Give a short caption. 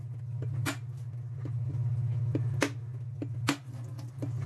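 A heavy kitchen knife striking a whole mature coconut to crack its shell open.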